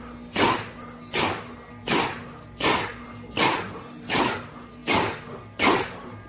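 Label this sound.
breathing exercise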